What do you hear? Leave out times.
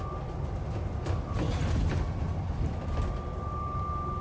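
Inside an Alexander Dennis Enviro400 MMC double-decker bus on the move.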